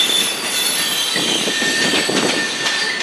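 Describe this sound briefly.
Freight cars, covered hoppers and a tank car, rolling past.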